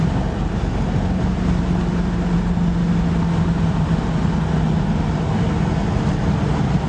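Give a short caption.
1969 Camaro Z/28's 302 small-block V8 heard from inside the car while driving.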